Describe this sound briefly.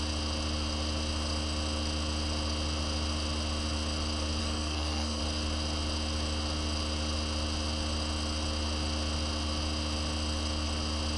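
Steady electrical hum, unchanging throughout, with a low drone and a few faint steady tones above it and nothing else.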